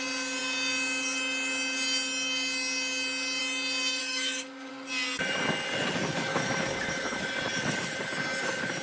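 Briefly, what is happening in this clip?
Wood thickness planer running and planing boards as they feed through: a steady motor hum under the hiss of the cutterhead taking shavings.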